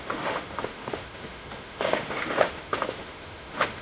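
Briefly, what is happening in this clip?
Paper sticker packets being torn open and the stickers inside handled, giving brief crinkling and rustling at irregular intervals.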